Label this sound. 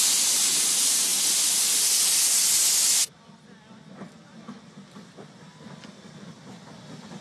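steam train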